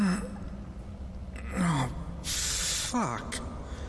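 A man's voice groaning and gasping without words: three short groans that fall in pitch, with a sharp breathy rush just before the last one, over a steady low hum.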